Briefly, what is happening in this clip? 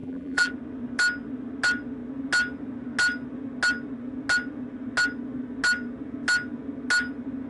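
Hand hammer striking hot horseshoe steel on a Hay Budden anvil while drawing it out.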